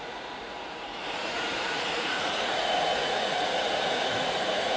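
Handheld hair dryer blowing hot air into a steel pot of chocolate to rewarm it for tempering. It is a steady blowing noise with a thin high whine, and it gets louder about a second in.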